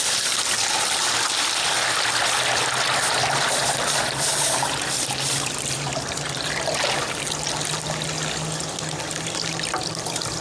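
Water poured from a plastic bucket into a metal bowl set over a campfire. It splashes loudly at first, then settles into a steadier pour that gradually gets quieter as the bowl fills.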